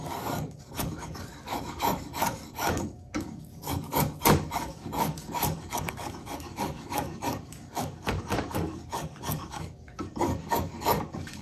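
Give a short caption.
Kirschen 10-inch straight drawknife carving shavings off dry, dense hickory.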